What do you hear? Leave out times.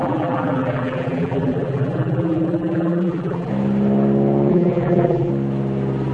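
Propeller airplane's piston engine and propeller droning steadily.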